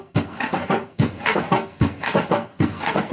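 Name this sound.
rice pounder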